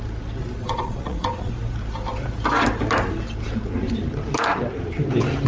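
Light handling noises at a workbench over a steady low hum: a few soft taps and rustles, and one sharp click a little before four and a half seconds in.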